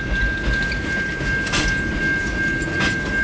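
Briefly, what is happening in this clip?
Freight wagons of a long train rolling past: a steady low rumble of wheels on rail, broken by a few sharp clicks and knocks, with a steady high-pitched tone running over it.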